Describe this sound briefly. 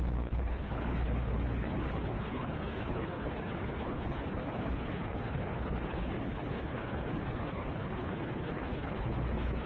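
Rushing wind noise over the onboard camera microphone of a small electric flying wing in flight, steady throughout, with low rumbles swelling and fading several times as it banks and turns.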